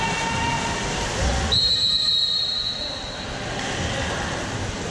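Referee's whistle in a water polo game: one long, shrill, steady blast lasting about a second and a half, a couple of seconds in. It sounds over the hubbub of a reverberant indoor pool, with voices calling out before and after it.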